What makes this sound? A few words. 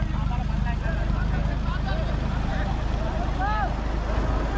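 crowd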